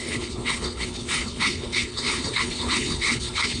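A paintbrush stirring acrylic paint in a palette well, with faint, quick scratching strokes about four a second.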